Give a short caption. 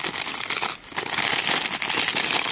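A thin plastic packaging bag crinkling as it is handled and crumpled in the hands.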